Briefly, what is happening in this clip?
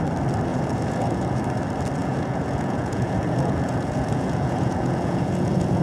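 2017 Camaro SS 1LE's 6.2-litre LT1 V8 running steadily at part throttle around 2,500 to 3,000 rpm, heard from inside the cabin, under a constant hiss of tyres on the wet track.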